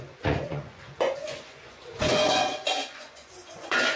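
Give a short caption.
Stainless-steel kitchen utensils clattering and clinking as they are handled.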